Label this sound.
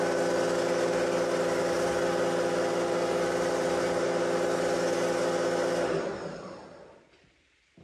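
pressure washer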